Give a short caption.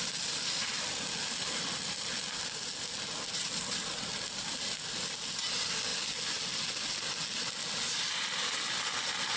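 Frozen pork belly slices sizzling on a hot, oiled round griddle pan.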